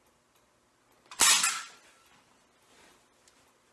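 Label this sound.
staple gun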